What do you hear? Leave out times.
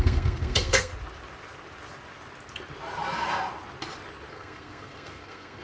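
Clatter of cookware.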